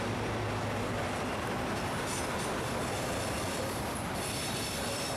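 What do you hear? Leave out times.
Freight cars, mostly tank cars and a covered hopper, rolling past close by: a steady loud rumble of steel wheels on rail.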